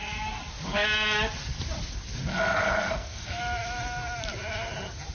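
Sheep bleating: a faint bleat, then three louder bleats over the next few seconds, the loudest about half a second in.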